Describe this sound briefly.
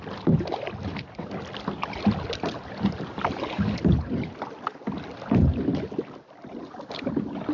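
Kayak paddling: the paddle blades dipping and splashing in the water.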